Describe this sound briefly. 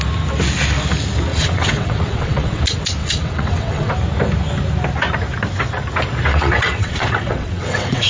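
Farmyard background: birds chirping and chickens, over a steady low rumble.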